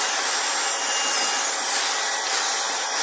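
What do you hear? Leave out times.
Bissell portable carpet and upholstery cleaner running steadily, its suction motor giving an even rushing noise with a thin high whine, while its Turbo Brush tool is worked over a fabric sofa.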